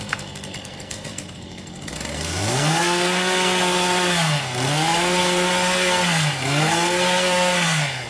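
Tanaka brush cutter's small two-stroke engine idling, then revved high three times in a row with short dips between, dropping back to idle near the end.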